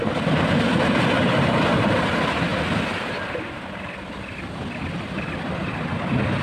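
Small sea waves washing up a sand beach and drawing back, the surf swelling about half a second in, easing off midway and building again near the end.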